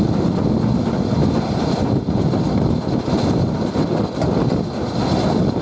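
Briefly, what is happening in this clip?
A steam-hauled train behind a BR Standard Class 4 2-6-4T tank locomotive running along the line. It is heard from an open carriage window as a steady, loud rumble of the locomotive and wheels, with wind buffeting the microphone.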